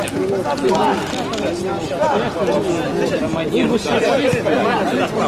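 Several men's voices talking and calling out at once, overlapping chatter with no single clear speaker.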